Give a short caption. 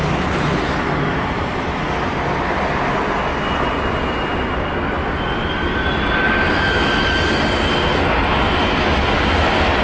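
Jet engines of a Boeing 777-300ER on the runway: a steady roar that grows slightly louder.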